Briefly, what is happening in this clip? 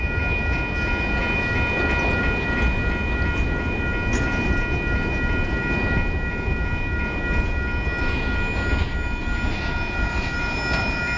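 Freight train cars rolling past a grade crossing with wheel and rail noise, while the crossing bell rings steadily.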